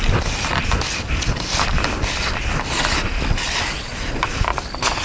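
Handling noise from a telescopic fishing pole gripped in the hands, heard as irregular small clicks and rubbing. A faint steady high insect drone runs under it.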